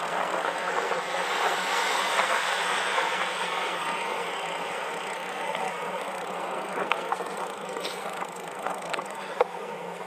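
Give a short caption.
Wind rushing over a bicycle-mounted camera's microphone, with tyre noise from the road, while riding.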